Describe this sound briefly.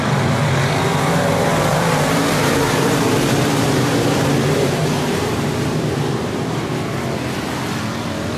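A field of dirt-track modified race cars running at racing speed, their V8 engines loud throughout.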